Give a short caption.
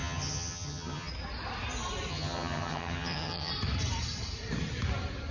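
A basketball bouncing on a hardwood gym floor during play, with indistinct voices of players and onlookers echoing in the large hall.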